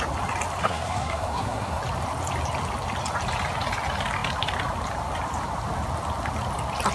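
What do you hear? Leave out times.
Water running steadily from a garden hose, with ducks quacking softly now and then. Short sharp splashes and clicks come at scattered moments as the ducks drink from the running water.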